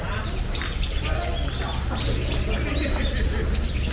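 Small birds chirping in the trees, many short high calls, some bending up and down in pitch, over a low steady rumble.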